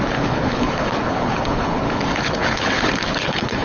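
A climber's hands and rubber-soled shoes scraping and tapping on a granite boulder: a scatter of small scuffs and clicks that comes thicker in the second half, over a steady outdoor hiss.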